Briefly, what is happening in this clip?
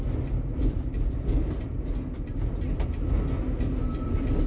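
Helsinki tram running along its line: a steady low rumble with scattered sharp clicks and knocks.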